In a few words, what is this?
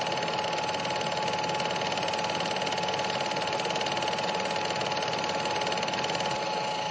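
machine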